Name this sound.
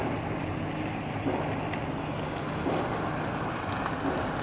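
pile driver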